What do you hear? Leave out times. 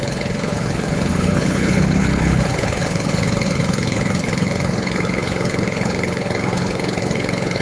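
Boat engine running steadily as it drives a wooden barge across the water.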